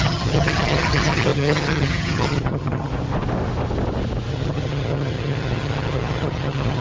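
Boat's outboard motor running steadily as the boat travels, with wind on the microphone. The wind hiss drops away suddenly about two and a half seconds in, leaving the motor's steady hum.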